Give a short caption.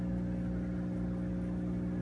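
Steady mechanical hum of an aquarium pump, several fixed low tones held without change.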